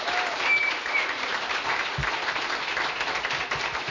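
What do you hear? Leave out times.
An audience applauding, with a few voices calling out among the clapping.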